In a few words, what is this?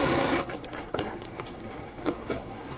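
stand mixer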